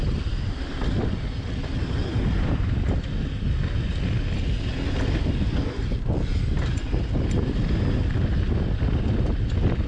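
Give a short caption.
Mountain bike descending a dirt trail: steady rumble of wind on the microphone and knobby tyres rolling over dirt and gravel, with frequent short rattles and clicks from the bike over bumps.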